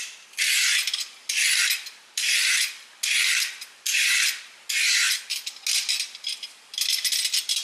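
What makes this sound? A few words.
vegetable peeler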